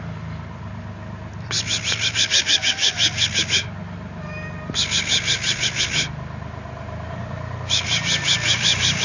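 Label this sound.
trill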